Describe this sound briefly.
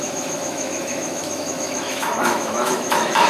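Crickets trilling steadily in the background.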